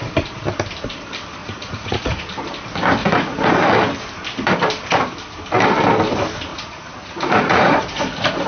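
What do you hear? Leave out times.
Plastic K'nex rods and connectors clicking and rattling as they are handled and fitted together, in short irregular bursts.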